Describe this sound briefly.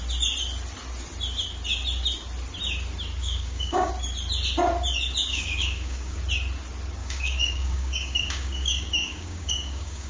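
Chicks peeping: many short, high cheeps scattered through, with a few brief soft knocks.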